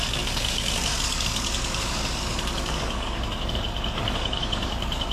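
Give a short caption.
Mini excavator's diesel engine running steadily.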